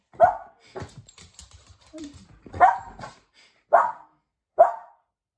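Adult Cavalier King Charles spaniel barking up at a new puppy: five short, sharp barks at uneven intervals.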